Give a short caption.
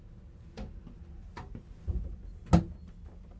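Interior of a Kintetsu 22000 series ACE train car at the deck end: scattered irregular clicks and knocks over a low steady rumble.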